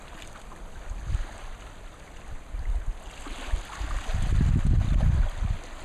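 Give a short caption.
Small waves lapping and washing over rocks at the water's edge, a steady watery hiss.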